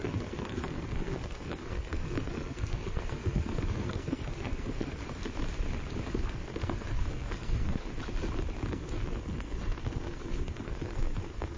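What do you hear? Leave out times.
Light rain falling steadily, with a low rumble underneath.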